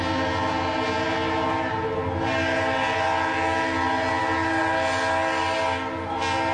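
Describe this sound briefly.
Union Pacific diesel freight locomotive sounding its multi-chime horn as the train approaches: a string of long blasts with a few short breaks, several tones together.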